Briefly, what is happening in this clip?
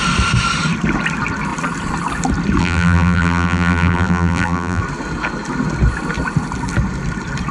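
Scuba diver breathing through a regulator underwater.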